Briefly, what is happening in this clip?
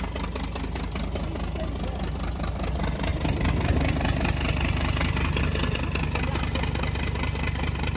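Scania lorry's diesel engine running steadily with the cab tilted, puffing white smoke from one cylinder, which the mechanic takes to be water from a leaking EGR getting into the cylinder.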